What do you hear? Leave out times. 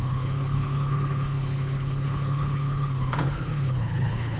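Honda VF750F Interceptor's V4 engine idling at a standstill.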